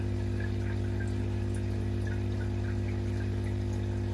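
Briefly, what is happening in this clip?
Aquarium sponge filter bubbling: small air bubbles trickling and popping at the water surface over a steady low hum.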